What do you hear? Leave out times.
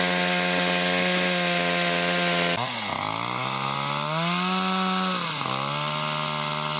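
Two-stroke chainsaw sawing into thick ice, its engine revving up and down as the bar works through the cut.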